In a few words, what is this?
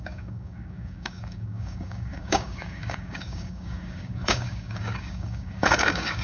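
chopping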